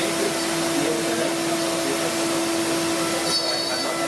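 CNC milling machine running: the spindle gives a steady tone over an even rushing noise as its end mill cuts a small wooden block.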